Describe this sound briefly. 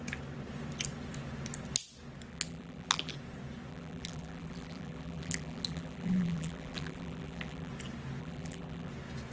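Crab leg shells cracked and pulled apart by hand: scattered sharp cracks and clicks, with chewing, over a steady low hum.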